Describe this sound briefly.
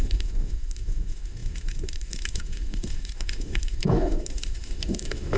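Water heard underwater.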